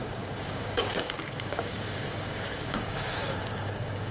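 Metal spoon clinking against a stainless saucepan and pot while blanched chips are lifted and moved: two sharp clinks about a second in, a few lighter ticks, and another clink near three seconds, over a low steady hum.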